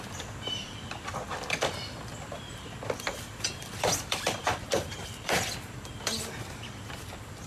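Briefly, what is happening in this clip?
Scattered sharp clicks and knocks at an uneven pace, the sound of hands working stiff panel pieces loose and back into place, with a few louder knocks in clusters.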